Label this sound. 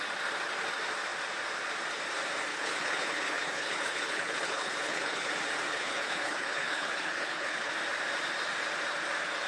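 diesel engine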